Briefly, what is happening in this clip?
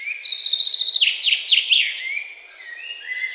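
Birds singing.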